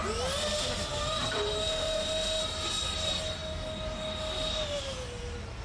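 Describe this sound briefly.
Twin 70 mm electric ducted fans of an LX F-22 Raptor RC model jet whining in flight, with a high thin tone over a rushing hiss.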